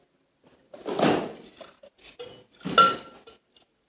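Stainless steel cocktail shaker tins knocking and clinking as they are handled. There are two louder clanks, about a second in and near three seconds in, the second with a short metallic ring, and light ticks between them.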